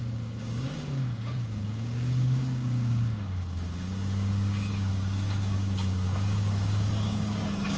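Rock-crawling Jeep's engine running at low revs, its pitch wavering up and down as the throttle is worked over the rocks, with a few light clicks.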